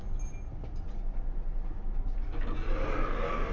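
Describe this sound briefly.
Inside a stopped express train carriage.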